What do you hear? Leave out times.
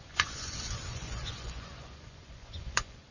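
Handling of a spincast fishing reel and rod.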